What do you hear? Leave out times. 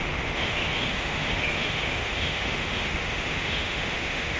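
Steady hiss of outdoor forest ambience on a nest-camera microphone.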